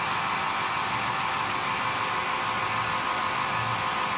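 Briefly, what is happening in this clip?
Machinery of a PVC high-speed mixing line running: a steady whir with a constant hum, like a large fan or motor.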